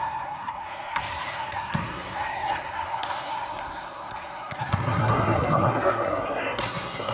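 A volleyball being hit and bouncing on a hard indoor court, a few sharp slaps with the clearest about a second in, echoing in a large sports hall, over players' voices.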